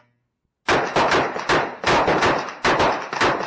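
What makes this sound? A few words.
pistol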